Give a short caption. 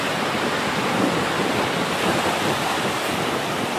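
Ocean surf washing onto a beach, with some wind on the microphone.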